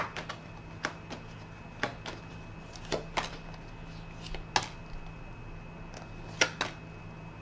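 A tarot deck being shuffled by hand: scattered short clicks and taps of the cards, irregular, roughly one or two a second, over a faint steady low hum.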